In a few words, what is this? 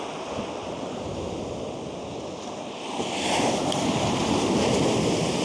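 waves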